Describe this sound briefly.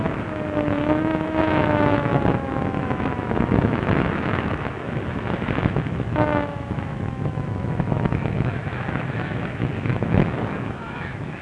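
Sirens wailing.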